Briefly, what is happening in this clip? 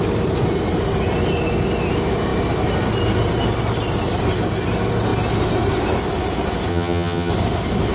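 Steam locomotive #1309, a 2-6-6-2 Mallet, moving slowly with its passenger train: a steady hiss of escaping steam over the rumble of the engine and cars.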